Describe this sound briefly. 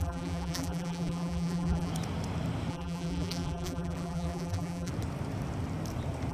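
Light rain falling: scattered drops tick irregularly close by over a steady hiss, with a low rumble underneath.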